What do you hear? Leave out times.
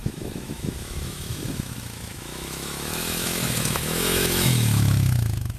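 Honda CRF100F dirt bike's small single-cylinder four-stroke engine running as it rides along a railroad track.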